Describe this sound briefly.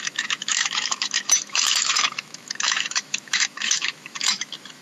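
Plastic 3×3 Rubik's Cube layers being twisted rapidly by hand, one quick clacking turn after another as the same four-move sequence is repeated.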